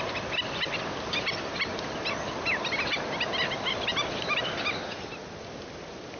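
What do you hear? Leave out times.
A flock of black-necked stilts calling.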